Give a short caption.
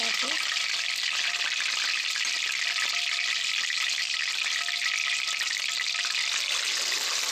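Cornflour- and spice-coated fish fillet frying in hot oil in a pan.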